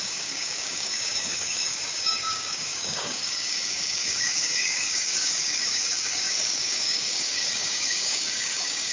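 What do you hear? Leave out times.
Vertical band sawmill running and ripping sengon boards: a steady high-pitched whine from the blade over a hiss of cutting, with short, slightly lower squeals coming and going.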